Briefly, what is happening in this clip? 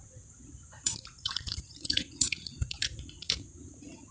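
A person chewing food close to the microphone.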